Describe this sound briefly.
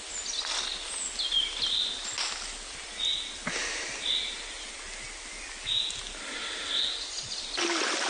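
Woodland ambience.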